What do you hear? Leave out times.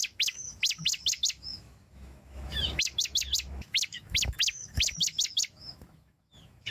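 Ciblek (a prinia) singing energetically.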